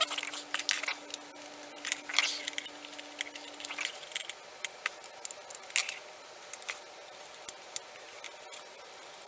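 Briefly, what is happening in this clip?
Small screws being driven with a precision screwdriver into the plastic housing of a slim LED work light. Short scratchy scraping bursts mix with scattered sharp clicks as the plastic parts and end cap are handled.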